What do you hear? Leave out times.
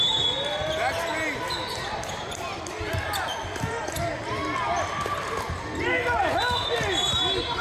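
Basketball game play on a hardwood court: a ball dribbled and bouncing on the wooden floor, with short chirping sneaker squeaks as players cut and stop, and voices calling out in the hall.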